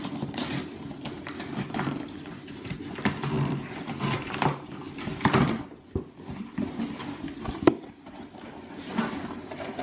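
Cardboard delivery box being opened by hand: the taped lid pulled up, flaps scraped and folded back, and the contents slid out, making a run of irregular rustling, scraping and crackling. There is one sharp snap of cardboard about seven and a half seconds in.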